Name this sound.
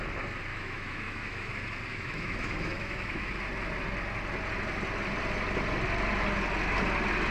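tractor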